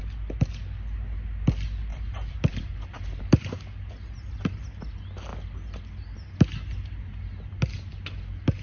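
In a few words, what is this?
basketball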